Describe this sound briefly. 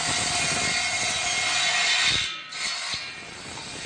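Homemade 12-volt table saw, its 10-inch blade driven by a Denso car power-steering motor, running and cutting through hardwood: dense steady mechanical noise with a faint steady tone.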